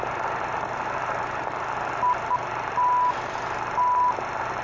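Film countdown leader: a short, high, steady beep about once a second, with two shorter blips in the middle, over a steady hiss of old film with a few faint clicks.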